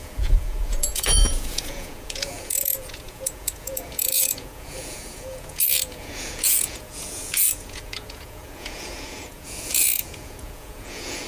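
Small metal tool work on a grease fitting being threaded into a lathe guard: a sharp metallic clink about a second in, then a series of short, high-pitched rasping strokes a second or so apart as the fitting is turned in.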